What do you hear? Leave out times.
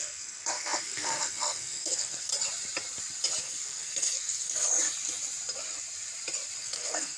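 Greens frying in oil in a black kadai, with a steady sizzle, while a metal spatula scrapes and knocks against the pan in quick, irregular stirring strokes.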